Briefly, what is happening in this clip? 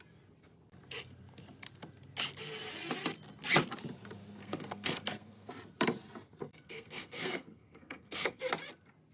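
Small metal butt hinges being screwed onto a pine frame with a cordless drill-driver.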